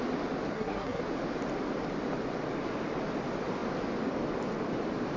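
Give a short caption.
Steady rush of sea surf and wind, with a few faint, short high-pitched sounds over it.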